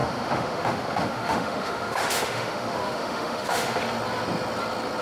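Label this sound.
construction machinery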